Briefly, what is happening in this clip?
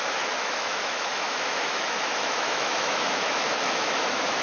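Ocean surf breaking and washing up a sandy beach: a steady rushing hiss that swells and eases gently.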